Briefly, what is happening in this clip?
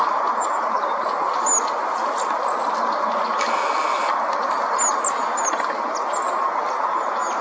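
Coal tit calling with short, thin, high-pitched chirps, scattered and irregular, over a steady background rush.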